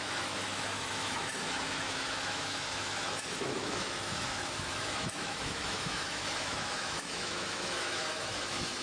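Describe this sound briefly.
Automatic filling, plugging and capping machine running: a steady mechanical whir and hiss from its conveyor and drive.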